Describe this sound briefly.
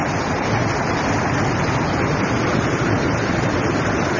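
Heavy rainwater runoff pouring and splashing in a loud, steady rush.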